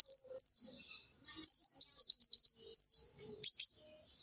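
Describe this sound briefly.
Kolibri wulung sunbird singing.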